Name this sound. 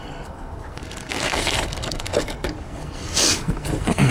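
plastic bag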